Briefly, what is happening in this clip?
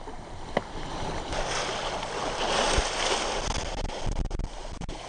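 Rushing and splashing of water along the hull of a small sailing dinghy under way in a choppy sea, with wind buffeting the microphone in gusts.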